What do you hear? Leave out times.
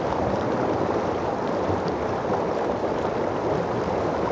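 Fast mountain stream rushing and splashing over rocks close to the microphone, a steady loud rush of water.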